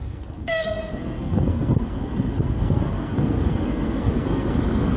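A Russian Railways locomotive gives one short horn toot about a second in. Then the arriving train's low rumble and wheel knocks grow steadily louder as it pulls in alongside the platform.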